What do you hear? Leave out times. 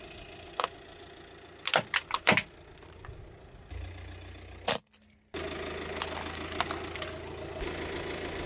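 A car's tyre slowly rolling over and crushing items on asphalt in a series of short cuts.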